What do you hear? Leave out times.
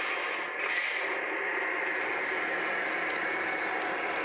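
Lionel O-gauge GE hybrid diesel locomotive model running on three-rail track, a steady loud whirring rush of its motors and wheels rolling on the rails.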